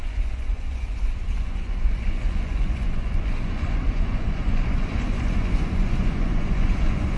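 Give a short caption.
Low, steady rumble and rushing water from a 366 m container ship passing close, growing slightly louder as the bow draws nearer, with wind buffeting the microphone.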